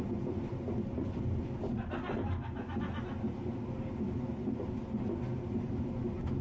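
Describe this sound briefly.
Passenger train running at speed, heard from inside a coach.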